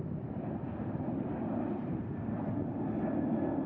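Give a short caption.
Jet engines of a Boeing 737 airliner at climb power just after takeoff.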